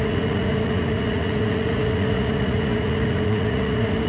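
Steady background hum with a few held tones over an even hiss, unchanging throughout.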